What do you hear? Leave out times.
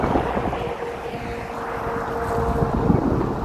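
Wind buffeting the microphone over road noise.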